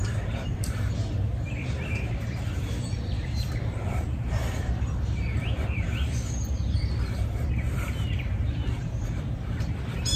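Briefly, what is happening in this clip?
Outdoor ambience: a steady low rumble.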